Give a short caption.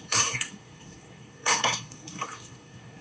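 Metal spoon clinking and scraping against a ceramic bowl while mixing a salad: irregular sharp clinks, a few of them running into short scrapes.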